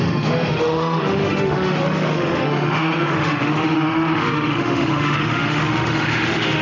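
Several sport compact race cars running hard around a dirt oval. Their engine notes overlap, and each rises and falls in pitch as the cars accelerate down the straights and lift for the turns.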